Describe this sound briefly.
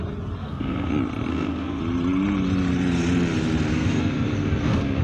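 Car driving, heard from inside the cabin.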